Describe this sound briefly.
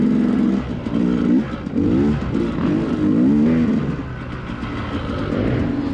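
Dirt bike engine revving up and down over and over.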